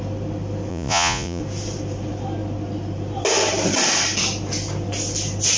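Kitchenware clatter as food is dished from a lidded cooking pot into a bowl: a knock about half a second in, two louder clanks near the middle, then a few lighter clinks, over a steady low hum.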